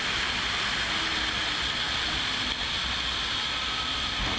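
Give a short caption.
Open-cockpit racing car at speed, heard from its onboard camera: a loud, steady rush of wind with the engine note underneath slowly climbing in pitch as the car accelerates.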